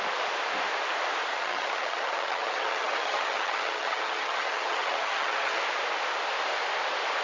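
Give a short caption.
Steady rushing hiss of wind and sea water streaming past a moving cruise ship, even and unbroken.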